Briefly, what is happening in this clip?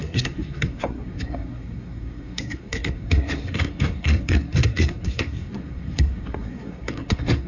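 Small hand screwdriver driving screws into the standoffs of a circuit board: faint quick clicks and scrapes of the tip in the screw heads, coming in several short runs with pauses between.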